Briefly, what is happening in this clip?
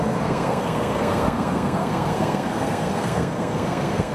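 Freight train of tank cars rolling past: a steady rumble of steel wheels on rail.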